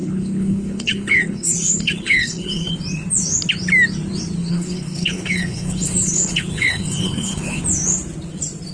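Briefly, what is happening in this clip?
Caged prenjak coki tailorbird calling: sharp, high notes that drop quickly in pitch, in quick runs again and again.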